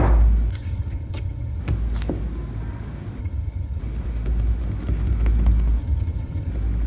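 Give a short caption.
Fingertips pressing and patting balls of kachori dough flat on a wooden tabletop: soft, irregular pats and rubs, with a few sharp clicks.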